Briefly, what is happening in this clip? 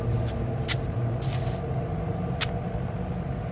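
A steady low rumble with a few held low tones, broken by scattered sharp clicks.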